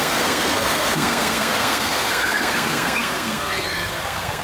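Ocean surf washing on the shore, the hiss of a wave slowly fading away, with a few faint high chirps over it.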